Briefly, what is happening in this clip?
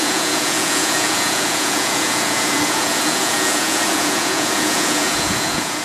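Apollo HVLP turbine blowing air through the hose and 7700 spray gun while paint is sprayed, a steady rushing hiss with a faint high whine.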